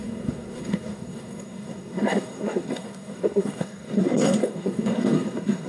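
Scattered light clicks and rustles of something being handled, with one sharp tap about four and a half seconds in.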